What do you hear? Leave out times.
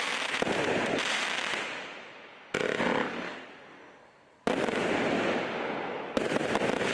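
A 200-shot consumer fireworks cake with 0.8-inch tubes firing a rapid, continuous barrage of launches and bursting breaks.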